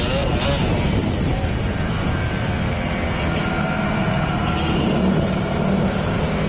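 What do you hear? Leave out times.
Motorcycle engine running under way.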